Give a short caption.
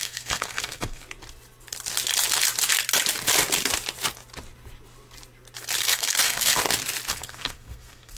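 Foil trading-card packs (2018-19 Donruss Optic basketball) being handled and torn open by hand. Soft rustling and shuffling comes first.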